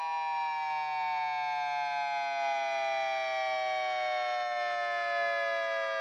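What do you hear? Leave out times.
Siren tone played loud through a homemade two-driver cardboard-box speaker.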